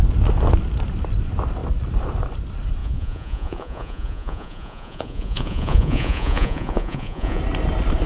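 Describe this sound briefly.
Electric fat bike ridden along a snowy trail: heavy wind rumble on the camera microphone mixed with tyre and frame noise, and knocks and rattles over bumps.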